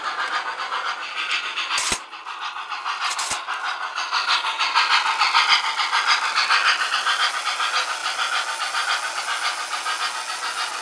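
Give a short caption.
O-gauge model steam locomotive and train running on three-rail track: a steady rolling clatter with hiss.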